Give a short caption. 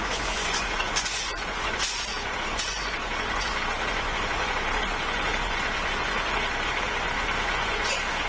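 2003 International 4300 garbage truck driving on the road, heard from under its body: a steady loud rush of road and wind noise over the running truck.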